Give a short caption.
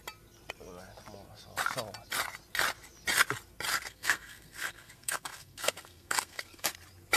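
Metal hand trowel digging into stony, gravelly soil, with rapid, irregular clinks and scrapes as the blade strikes rocks and drags through loose gravel.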